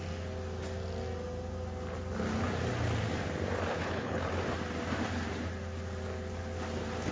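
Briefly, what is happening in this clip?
ASV RT-120 compact track loader running a Fecon Bullhog forestry mulcher: the diesel engine and spinning mulcher drum drone steadily. Several times the sound swells into a rougher grinding as the drum chews into brush and vines.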